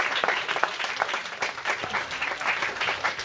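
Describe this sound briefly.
Audience applauding.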